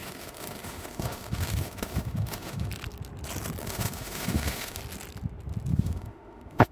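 Rustling and crinkling handling noise from fingers working a small plastic toy figure right against the microphone, with one sharp click near the end.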